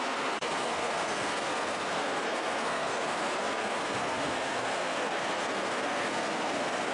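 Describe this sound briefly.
Small ocean waves breaking and surf washing onto the beach: a steady rushing noise.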